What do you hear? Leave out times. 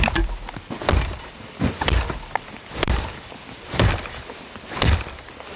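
Axe chopping into a felled conifer trunk.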